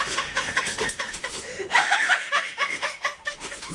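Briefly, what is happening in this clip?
A person laughing in short bursts.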